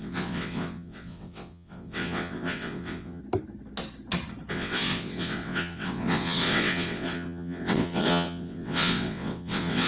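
Irregular metal clicks and clinks of a Hurst shifter's steel parts as the carriage-bolt pivot pin is lined up and worked into the shifter body by hand. The louder clicks come in the second half.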